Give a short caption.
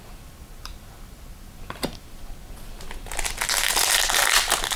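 Foil wrapper of an Upper Deck Ice hockey card pack being torn open and crinkled by hand.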